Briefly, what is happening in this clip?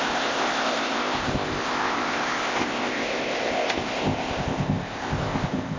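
Ocean surf breaking on a sandy beach, a steady wash of waves on the shore.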